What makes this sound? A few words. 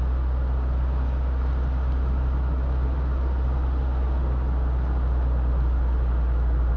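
car interior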